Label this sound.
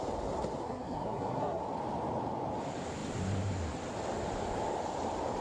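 surf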